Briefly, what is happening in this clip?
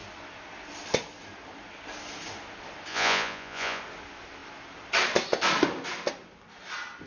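Irregular clacks and clunks of a sandal strap threading machine's metal clamp arms and jig being worked by hand, with a few short noisy bursts.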